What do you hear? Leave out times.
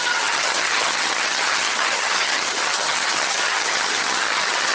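Audience applauding steadily, the dense clapping of a crowd.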